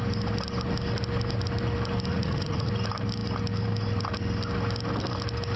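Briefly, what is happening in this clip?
Quad ATV engine running steadily at low speed with a constant whine, over a stream of rattles and knocks as the machine rolls across a rocky trail.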